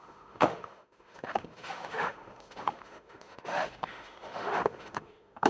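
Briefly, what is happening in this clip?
Handling noise from the phone recording the video as it is carried and set down: several sharp knocks and short rustling swishes.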